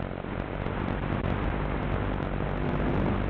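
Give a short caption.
Electric motor and propeller of an FPV flying wing running in flight, a steady buzz with wind rush over the onboard microphone.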